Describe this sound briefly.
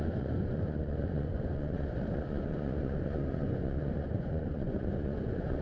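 Bajaj Pulsar NS200 single-cylinder engine running steadily while riding at cruising speed, mixed with wind rushing over the camera microphone.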